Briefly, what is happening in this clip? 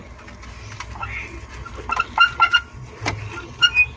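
Hammer tapping glued PVC pipe and elbow fittings to seat them on a water pump's outlet. It makes sharp knocks in irregular groups.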